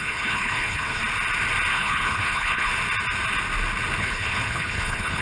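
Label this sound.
scooter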